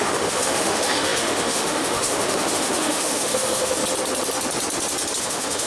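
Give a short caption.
Providence and Worcester freight train's diesel locomotives running as the train passes and draws away, with its wheels rattling over the rails.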